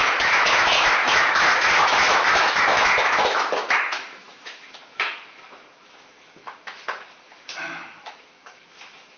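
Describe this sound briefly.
Audience applauding.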